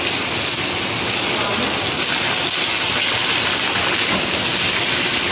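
Diced onions frying in hot oil in an aluminium wok: a steady sizzle.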